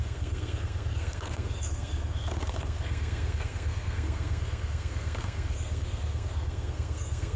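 Steady low rumble with a few faint, short, high bird-like chirps and soft clicks scattered over it.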